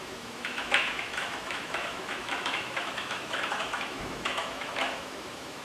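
Typing on a Logitech G413 Carbon mechanical keyboard with Romer-G switches: a quick, uneven run of small key clicks starting about half a second in and dying away near the end. The switches are not that loud.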